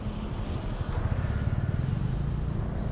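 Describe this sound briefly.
Road traffic on a busy street: steady traffic noise.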